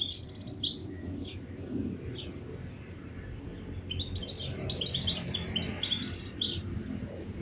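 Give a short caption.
Mestiço, a canary-and-goldfinch hybrid finch, singing.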